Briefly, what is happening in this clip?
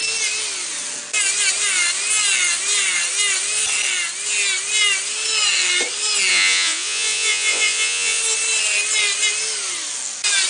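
Handheld angle grinder grinding into a turned wooden workpiece. Its motor whine wavers up and down in pitch as the disc bites into the wood and eases off, over a gritty rasp.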